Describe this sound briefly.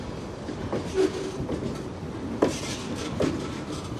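High-sided open-top freight cars being shoved slowly past at close range: a low rolling rumble.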